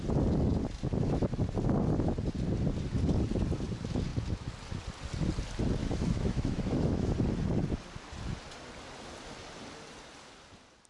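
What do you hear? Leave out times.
Fast mountain river rushing.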